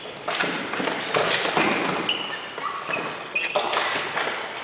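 Ball hockey play on a gym floor: a string of sharp knocks from sticks and ball striking the floor and each other, with several short high squeaks and players' voices mixed in.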